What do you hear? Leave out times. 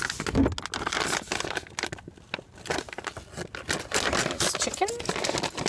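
Crinkling and rustling of a plastic food pouch being handled and torn open at the top.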